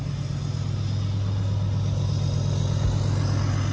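An engine idling steadily, a loud low even drone, with one brief knock about three seconds in.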